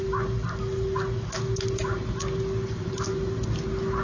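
Fingers pressing and squeezing glossy slime, making several sharp, irregular wet clicks and pops as air pockets burst, over a steady low hum.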